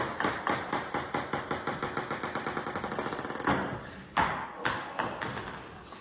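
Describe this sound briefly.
Table tennis ball bouncing on the table in several runs, the bounces coming quicker and quicker each time as the ball settles.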